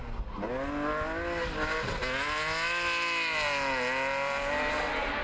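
BMW E36 3 Series rally car's engine under hard throttle on a gravel stage, its pitch rising and falling with sharp dips as the driver lifts or shifts, about half a second in and again near four seconds.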